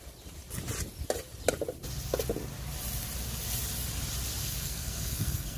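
A metal spatula clinks and scrapes a few times in a steel wok of frying pork, then a steady sizzle starts about three seconds in as a ladle of liquid is poured into the hot wok.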